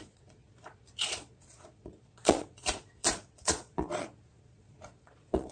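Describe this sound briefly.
Chef's knife dicing sweet peppers on a plastic cutting board: irregular sharp taps of the blade against the board, in quick runs and single strokes.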